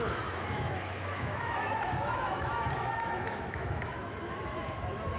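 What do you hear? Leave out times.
Basketball bouncing on a hardwood gym floor during play, repeated thuds echoing in a large hall, over the chatter of spectators.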